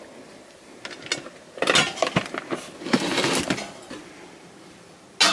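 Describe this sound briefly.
Kitchenware being handled: scattered single clicks and knocks.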